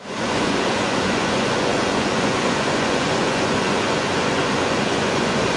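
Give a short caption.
Steady rush of water spilling over the weir of the Ljubljanica sluice gate.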